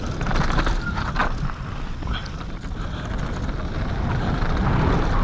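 Wind buffeting the microphone of a camera on a descending mountain bike, with the tyres crunching over loose scree and short clicks and rattles from the bike throughout.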